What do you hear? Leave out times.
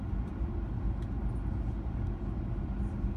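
Steady low rumble inside the cabin of a Boeing 737-900ER taxiing, its CFM56-7B engines running.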